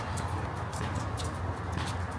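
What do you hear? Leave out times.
A basketball bouncing on an outdoor hard court.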